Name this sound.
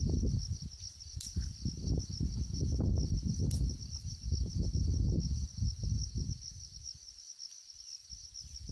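insects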